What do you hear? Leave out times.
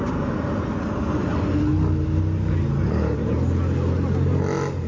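Car and truck engines revving and accelerating along the street, their pitch rising and falling several times, with a steady low exhaust rumble.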